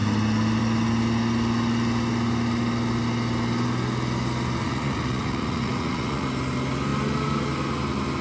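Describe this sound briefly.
Heavy diesel engine of an earthmoving machine working under load, revving up and down several times.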